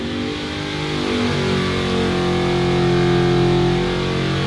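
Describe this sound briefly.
349 cubic-inch LS V8 (6.2L aluminum block with a 4.8L crank and a solid roller cam) running on an engine dynamometer.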